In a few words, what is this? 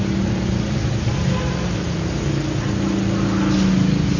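motor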